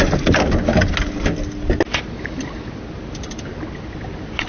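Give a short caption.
Gear knocking and rattling in a small aluminium fishing boat, with water splashing as a hooked lake trout is played at the surface beside the boat and scooped into a landing net.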